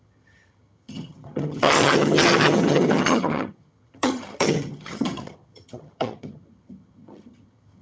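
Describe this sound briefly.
Things being smashed with a stick.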